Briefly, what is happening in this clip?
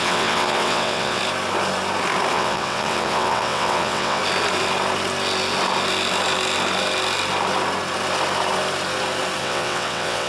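Electric outboard (a 1.5 HP electric motor on an old 2.5 HP outboard's lower unit) running steadily with the boat under way: a steady motor whine over rushing water.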